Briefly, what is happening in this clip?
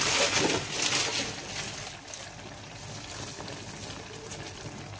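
Chicken kofta curry gravy sizzling and simmering in a pan, with the ghee risen to the surface.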